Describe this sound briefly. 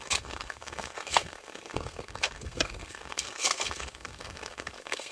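Hard objects being handled: irregular sharp clinks and cracks, with short scraping noises in between, all through.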